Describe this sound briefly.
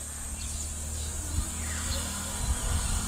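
Outdoor ambience: a steady high-pitched insect buzz over a low rumble.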